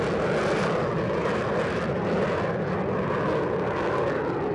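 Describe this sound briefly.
Eurofighter Typhoon's twin EJ200 turbofan engines at high power as the jet lifts off from a touch-and-go and climbs away.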